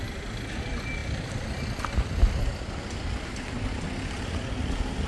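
Wind buffeting the microphone: an uneven low rumble that rises and falls in gusts, with one stronger thump about halfway through.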